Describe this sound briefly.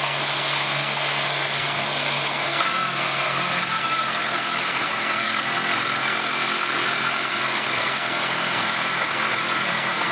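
Sieg X3 mini milling machine running steadily under CNC control, its spindle turning an end mill that is cutting a wooden block.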